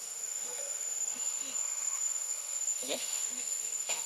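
Insects droning with a single steady high-pitched tone. A voice says "okay?" near the end.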